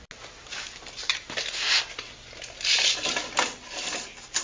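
Wooden handle blanks and small hand tools being handled on a metal table-saw top while measuring and marking: scattered clicks, knocks and scrapes.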